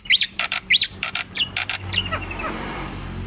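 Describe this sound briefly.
Caged black-winged myna (jalak putih) singing loudly: rapid runs of sharp clicking notes and short warbled whistles.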